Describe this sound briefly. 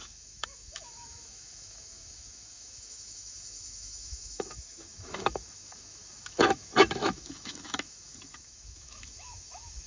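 Metal cookware clinking and knocking as a ladle, steel pots, a steamer insert and a colander are handled.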